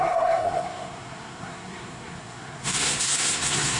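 A held sung note fades out in the first second, followed by a quiet pause. About three seconds in, a sudden dry, crackly rustling begins, louder than the note.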